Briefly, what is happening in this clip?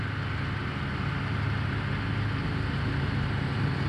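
Diesel locomotive of an approaching freight train, its engine drone growing steadily louder as it nears.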